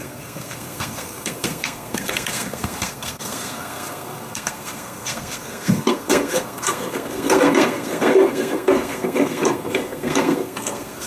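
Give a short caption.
Parts of an electric contact grill being handled: the removable grooved grill plates and the hinged lid frame clicking, knocking and rubbing as they are moved and adjusted.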